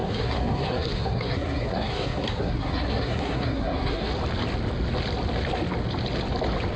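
Steady wind noise on the microphone over water sounds from a paddled boat on the river, with faint scattered splashes.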